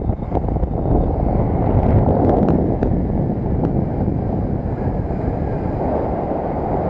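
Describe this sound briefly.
Wind rushing over the microphone of a camera on a moving underbone moped, a dense low rumble with engine and road noise underneath.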